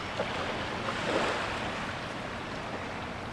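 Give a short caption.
Gentle sea waves washing ashore: a steady, soft hush.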